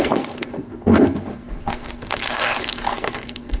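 Foil trading-card pack wrappers crinkling as they are handled, with a sharp crackle about a second in followed by quieter, irregular rustling.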